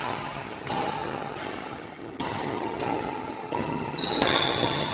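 Badminton rally: several sharp racket strikes on the shuttlecock and footsteps on a wooden court floor, with high squeaks of sneakers on the floor in the second half.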